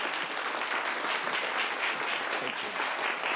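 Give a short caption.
Audience applauding.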